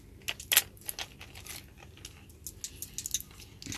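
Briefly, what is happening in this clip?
Plastic wrapping crinkling and tearing as fingers pick at a small plastic toy capsule, with scattered light clicks of the plastic being handled.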